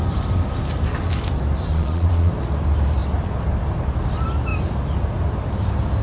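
Outdoor background: a steady low rumble, with small birds chirping briefly now and then and a couple of sharp clicks about half a second in.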